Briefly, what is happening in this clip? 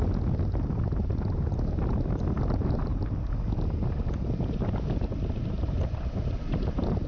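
Loud, steady wind rumble on the microphone of a camera riding on a Kawasaki KLR 650 dual-sport motorcycle, with the bike's running noise underneath.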